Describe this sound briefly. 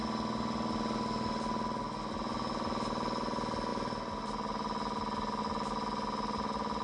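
60-gallon electric air compressor's pump running steadily under load as it fills the tank, with an even rhythm from the pump strokes and steady whining tones.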